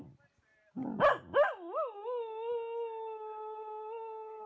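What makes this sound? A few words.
dog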